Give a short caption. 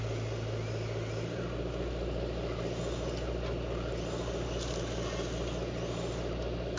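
Grumalu radio-controlled Caterpillar excavator's hydraulic drive running with a steady hum that steps up and down several times as it works.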